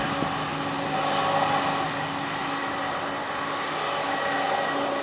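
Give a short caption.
McDonnell Douglas MD-11 freighter's three turbofan engines at taxi power as it rolls past. The sound is a steady jet whine over a low hum, swelling a little a couple of times.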